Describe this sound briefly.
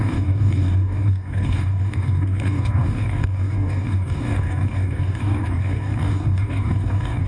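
Steady low rumble of a bicycle rolling along wet pavement, picked up by a camera mounted on the seat post: road vibration and wind noise, with no distinct events.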